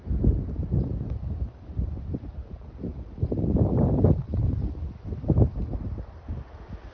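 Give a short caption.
Wind buffeting the microphone in irregular gusts.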